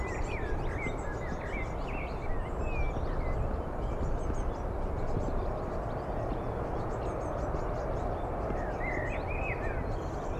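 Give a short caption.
Steady distant rumble of an Airbus A380's four jet engines as the airliner climbs away after takeoff, with small birds chirping and twittering close by throughout.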